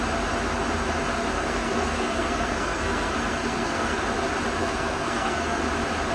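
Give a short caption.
Pacemaker engine lathe turning steel with a CNMG carbide insert (ASZLBYM) at 615 RPM, taking a light 10-thousandths cut at 5 thousandths per revolution feed. The lathe runs steadily while the tool cuts, with several steady tones over an even machine noise.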